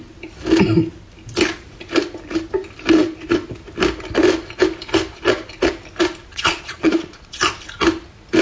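Hard ice cubes dusted with matcha powder being crunched between the teeth, close to the microphone: a steady run of sharp crunches, about two a second.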